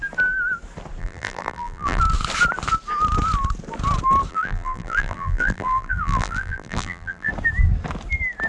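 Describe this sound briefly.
A person whistling a wandering tune, one clear note line stepping up and down, over the irregular sound of footsteps along the trail.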